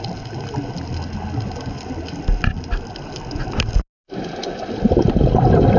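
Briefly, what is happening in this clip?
Muffled underwater rushing and rumbling of a scuba diver's exhaled regulator bubbles.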